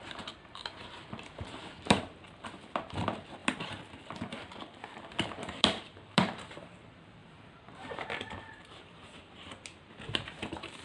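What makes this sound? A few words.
packaging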